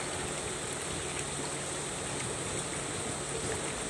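Steady harbor ambience: a soft, even wash of water lapping around moored boats.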